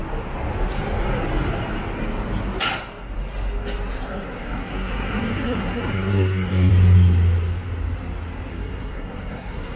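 Ride noise aboard a Hong Kong double-decker tram with road traffic around it: a steady rumble with a sharp click about two and a half seconds in. A loud low engine drone swells and fades around six and a half to seven and a half seconds in.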